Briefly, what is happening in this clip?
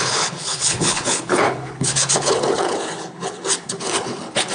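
Pencil sketching on paper: rapid, irregular scratchy strokes of varying length.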